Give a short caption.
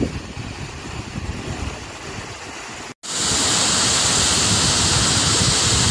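Floodwater rushing over a stone masonry dam spillway. The first part is quieter and gusty in the low range.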